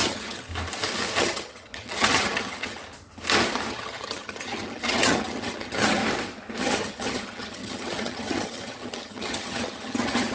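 Plastic mailer bag rustling and crinkling as hands pull it open and rummage inside it, in uneven bouts with short pauses between.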